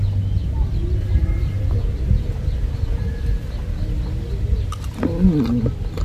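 Crisp crunching bites and chewing of a fresh green jujube, as sharp clicks mostly in the second half, over a low steady rumble. About five seconds in, a short 'mmm' of enjoyment falls in pitch.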